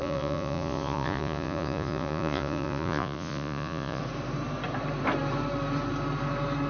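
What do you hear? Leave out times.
JCB 3DX backhoe loader's diesel engine running steadily under digging load.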